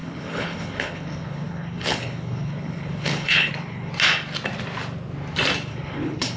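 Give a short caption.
Frame of a compact folding camping chair being handled and collapsed: irregular clicks and knocks of its poles and joints, with some rustle of the seat fabric.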